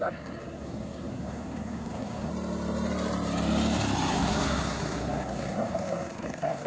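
A go-kart's small engine runs as the kart drives past. It grows louder to a peak about halfway through, then fades.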